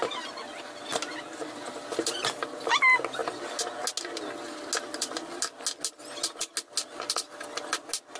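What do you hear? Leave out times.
Metal spoon clicking and scraping against green papaya flesh and the rim of a stainless steel bowl as the seeds are scooped out, in a quick run of sharp clicks.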